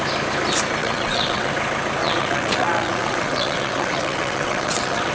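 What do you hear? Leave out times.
Volkswagen Transporter van's engine idling steadily, with small birds chirping briefly now and then.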